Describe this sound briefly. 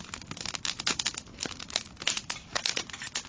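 Campfire of split dry spruce crackling, with irregular sharp snaps and pops over a low steady hiss.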